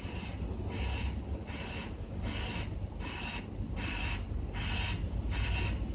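Reversing alarm on paving equipment beeping evenly about once every three-quarters of a second, over a steady low engine rumble.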